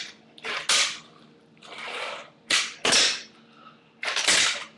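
A handboard, a small hand-sized skateboard, clacking and slapping against a hard surface as tricks are popped and landed: about six sharp clacks, two of them close together near three seconds and two more near the end, with a softer scraping sound around two seconds in.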